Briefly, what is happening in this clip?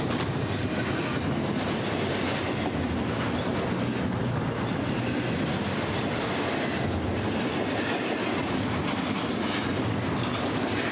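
Double-stack intermodal freight train's well cars rolling past at speed: a steady heavy rumble with the clickety-clack of steel wheels over rail joints and rattling of the cars.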